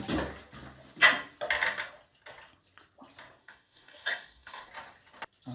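Metal nuts on a water heater's heating-element flange being turned down by hand: a few short metallic clicks and scrapes at uneven intervals, the loudest a little over a second in.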